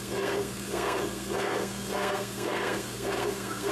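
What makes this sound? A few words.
airbrush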